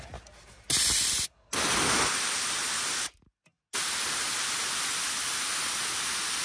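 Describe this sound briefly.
Small clicks and taps of hand tools on the steering column joint bolt.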